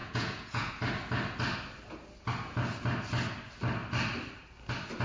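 Rhythmic knocks from a paintless dent repair tool working a deep crease in a Honda CR-V's steel front fender, about three a second with a brief pause partway through, as the crease is worked outward.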